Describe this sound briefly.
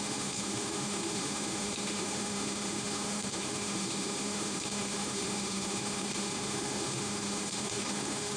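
LEGO Great Ball Contraption module running: its electric motor and gear train give a steady hum over a constant rattle of plastic parts.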